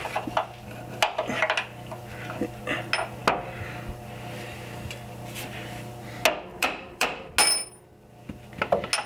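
Irregular metal taps and clanks, some ringing, from a hammer and punch knocking a new steel trailing arm into line with its frame bracket so the bolt holes meet. The strikes come in clusters, with a short pause about three-quarters of the way in.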